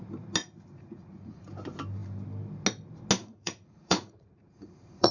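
Sharp metal-on-metal knocks and taps from steel riveting work on a rivet snap in a vise. Single knocks come spaced out, with four in about a second and a half past the middle, then a quick cluster of knocks near the end.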